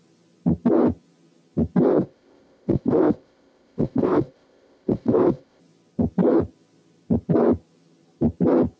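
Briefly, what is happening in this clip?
Recorded heart sounds of mitral valve prolapse (click-murmur syndrome): each beat is a first heart sound.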